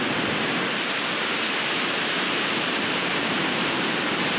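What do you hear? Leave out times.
Ocean surf breaking on a beach: a steady rushing noise that swells and eases with the waves.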